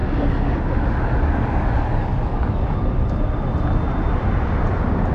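Steady, loud rumble of moving vehicle noise with an even hiss over it.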